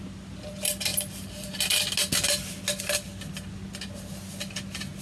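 Small tin pail being handled, its wire handle clinking and rattling against the metal in short bursts of sharp clicks: one cluster about a second in, a busier run around two seconds in, and a few more clicks near the end.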